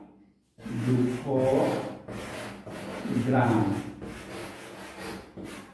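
Chalk writing on a blackboard: a run of short scraping and tapping strokes as numbers are written, starting about half a second in after a brief silence.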